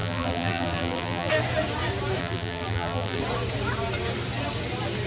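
Background chatter of people at a restaurant table over a steady low hum, with food sizzling on a teppanyaki griddle and a couple of light clicks about three seconds in.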